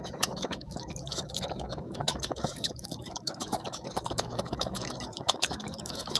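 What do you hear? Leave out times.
Eating sounds up close: a man chewing rice and fried fish, with wet mouth sounds and many small sharp clicks of his fingers and a spoon against a ceramic plate.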